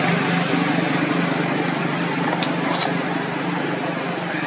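A motor vehicle's engine humming steadily and slowly fading away as it moves off, with a few short high chirps about halfway through and near the end.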